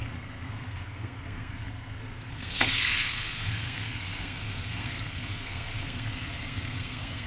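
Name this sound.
frying noodles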